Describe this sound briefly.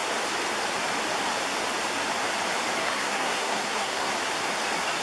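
Steady rush of a fast stream running over rocks.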